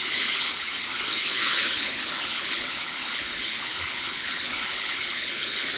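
Conair Steam & Iron 2-in-1 Turbo handheld garment steamer hissing steadily as it blows steam onto a wrinkled shirt.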